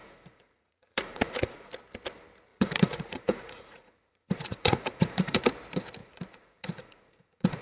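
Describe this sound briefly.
Typing on a computer keyboard.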